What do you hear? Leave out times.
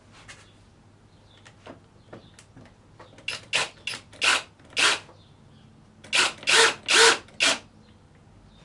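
A cordless drill with a long auger bit boring into a solid wooden guitar body.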